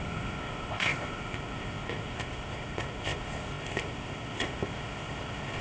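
Scattered small plastic clicks and ticks as a thin plastic pick and fingernails work along the edge of a Turkcell T60 smartphone, prying its screwless housing apart. There is one sharper click about a second in and a few fainter ones after it, over a faint steady hum.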